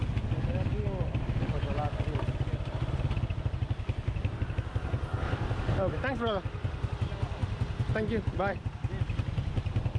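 Ride on a motorcycle: wind buffeting the microphone in a steady low rumble over the running engine, with short calls of a voice about halfway through.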